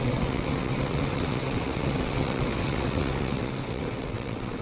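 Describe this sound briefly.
Suzuki GSX-S1000GT's inline-four engine running steadily at cruise over wind rush.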